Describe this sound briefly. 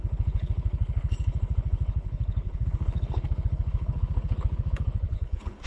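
Small single-cylinder motorcycle engine, a Honda Supra X 125, running steadily with an even beat.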